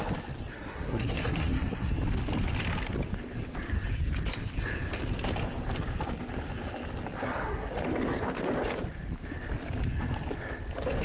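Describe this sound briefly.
Mountain bike descending a rough dirt and rock trail at speed: tyres rumbling over loose ground, the bike rattling and clattering over bumps, with wind buffeting the microphone.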